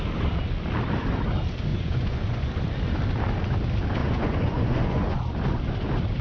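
Mountain bike rolling over a gravel dirt road: a steady heavy rumble of wind buffeting the camera microphone, with tyres crunching and the bike rattling in many small clicks over the loose stones.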